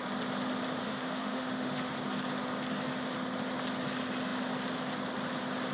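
Fire engine's engine running steadily while pumping water to the hoses: a steady low drone under a rushing hiss, with a few faint sharp ticks.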